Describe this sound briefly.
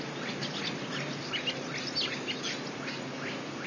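Village weavers chattering.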